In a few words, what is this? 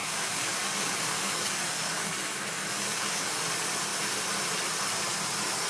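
faucet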